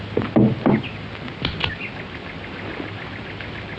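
Four short knocks in two pairs. The first two, a little under half a second in, are louder and duller. The second one and a half, about one and a half seconds in, are lighter and sharper.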